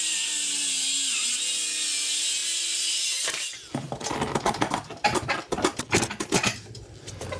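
Ryobi circular saw running through a pine panel, cutting off about three seconds in. Then a router plane cutting a dado across the pine, a run of short, irregular scraping strokes and clicks.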